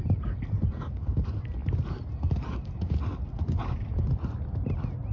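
Hoofbeats of a horse cantering on sand arena footing, a quick run of soft thuds.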